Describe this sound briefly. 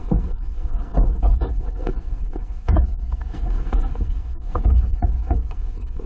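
Irregular knocks, clicks and thuds of a sun visor being handled and fitted to the cab roof, its mounting screw driven in with a hand screwdriver.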